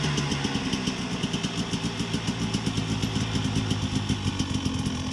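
Enduro dirt bike engine idling at low revs with a rapid, uneven putter.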